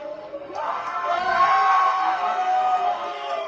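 Bar audience cheering and shouting, many voices at once, swelling about a second in and easing off near the end.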